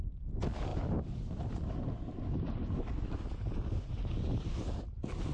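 Wind buffeting a point-of-view camera's microphone as a snowboard slides fast over packed snow, a dense steady rush that thins out briefly near the start and again about four and a half seconds in.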